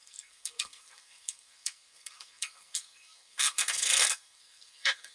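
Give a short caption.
A china mug pressed and twisted down through rolled dough onto the floured tabletop.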